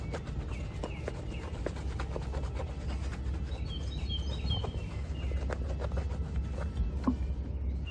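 Terry towel rubbing and wiping against a camper's outer wall around a wiring hole, over a steady low rumble, with a sharp click about three-quarters of the way through.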